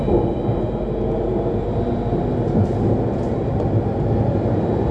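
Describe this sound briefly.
Alstom Metropolis C830 metro train running through a tunnel, heard from inside the car.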